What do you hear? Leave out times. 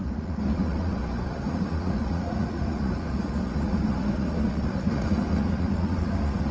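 Steady low rumble and hum with no speech: the background sound of a launch broadcast during a pause in the countdown commentary, played through a TV speaker.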